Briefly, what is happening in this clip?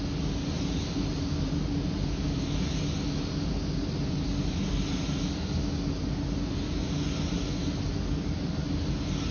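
DeVilbiss DV1 spray gun hissing as compressed air atomises paint, over the steady hum of the spray booth's ventilation.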